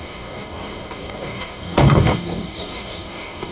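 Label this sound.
door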